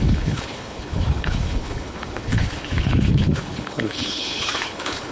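Wind buffeting the microphone in gusts during a snowstorm, coming as low rumbling surges, with scattered sharp clicks and a brief high-pitched sound about four and a half seconds in.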